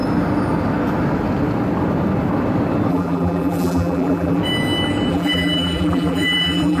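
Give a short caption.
Electric multiple-unit train standing at a platform with a steady hum.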